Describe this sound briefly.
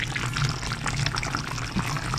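Hilsa fish curry with pointed gourd and potato simmering in a pan, its gravy bubbling and crackling steadily over a low hum.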